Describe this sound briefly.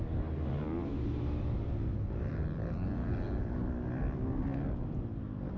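Motocross bike engine under hard riding, its pitch repeatedly rising as the throttle is opened and dropping back at gear changes and when the rider backs off for jumps and turns.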